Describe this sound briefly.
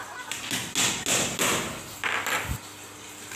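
Claw hammer tapping a nail through a wooden stick into an MDF board.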